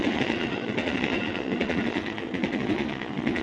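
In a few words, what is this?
train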